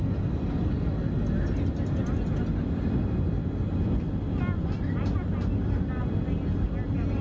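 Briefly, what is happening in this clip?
Airbus A319 jet engines at takeoff thrust, heard inside the cabin over the wing, with the steady loud rumble of the takeoff roll.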